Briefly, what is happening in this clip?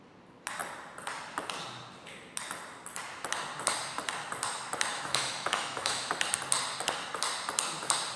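Table tennis ball being struck back and forth in a quick rally.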